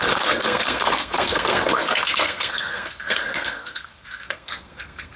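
Light clicking and rustling of a plastic toy vehicle and its packaging being handled, a quick run of clicks that thins out after about three seconds into near silence with a few scattered clicks.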